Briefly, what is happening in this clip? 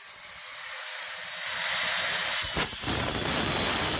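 Angle grinder with a diamond disc cutting a groove into stone: a high steady whine as the disc spins free, broken by three long spells of loud, gritty grinding as the disc bites into the stone. The groove is being deepened so that the stone will break off along it.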